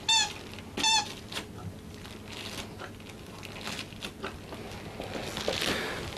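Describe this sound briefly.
A dog working at a gift-wrapped present with nose and paws: wrapping paper crinkling and tearing, with about eight short high squeaks scattered through.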